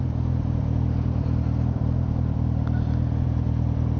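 Motorcycle engine with its silencer removed, exhausting through the bare pipe, running steadily at a standstill. It gives a loud, low exhaust note, a little louder in the first half-second and then even.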